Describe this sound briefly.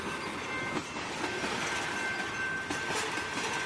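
Freight train of loaded tank cars rolling past at a level crossing: the wheels rumble and clack over the rails and crossing.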